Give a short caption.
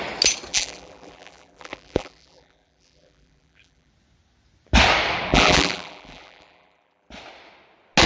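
Tisas 1911A1 .45 ACP pistol firing slow, aimed single shots.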